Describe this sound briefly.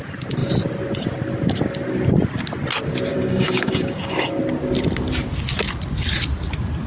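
Soft scattered taps, clicks and scrapes of a cleaver and knife on a wooden cutting board as minced meat and ingredients are handled and peeled.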